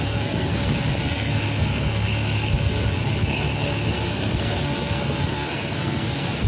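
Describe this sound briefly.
Auto rickshaw's small engine running steadily as it drives along a road, heard from inside the open cab, with a constant low drone and road noise.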